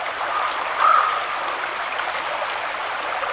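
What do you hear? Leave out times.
Steady rushing of a shallow, rocky river.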